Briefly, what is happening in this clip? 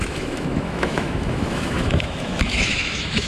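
Branches and dry leaves rustling, cracking and scraping against a helmet camera as a kayaker scrambles down through rhododendron thicket, over a steady rumble of whitewater and wind on the microphone.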